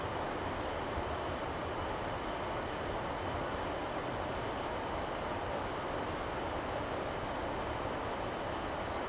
土坂, 達仁鄉台東縣, Taiwan - Late night in the woods
Stream sound, Late night in the woods, Bird call, Insect cry
Zoom H2n MS+XY
Taitung County, Taiwan, 6 April, 02:04